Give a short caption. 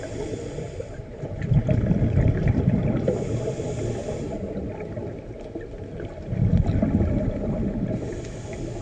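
Scuba diver breathing through a regulator underwater.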